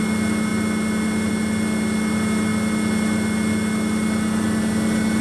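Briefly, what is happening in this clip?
BEKO WMY 71483 LMB2 washing machine's ProSmart Inverter motor and drum spinning at high speed in the final spin of a rinse cycle: a loud, steady hum.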